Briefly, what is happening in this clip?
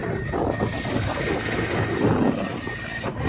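Mi-17 helicopter running on the ground: a steady high turbine whine over a low engine and rotor hum, with irregular rushing noise around them.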